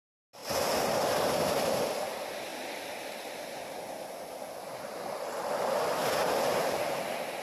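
Small sea waves breaking and washing up a sandy beach. After a moment of silence the surf swells in twice, about five seconds apart, each wash rising and then fading.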